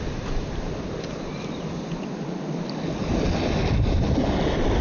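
Wind buffeting the microphone over the wash of small surf breaking on a sandy beach. The wind eases for a couple of seconds in the middle and picks up again near the end.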